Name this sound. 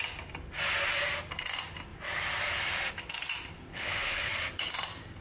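ratchet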